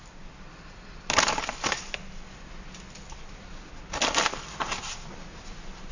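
Coarse Japanese sea salt scattered by hand over raw mackerel (saba) fillets in a glass baking dish, the grains pattering onto the fish and glass in two short bursts about a second and a half and four seconds in. This is the heavy salting that starts a salt-and-vinegar cure for sushi. A low steady hum runs underneath.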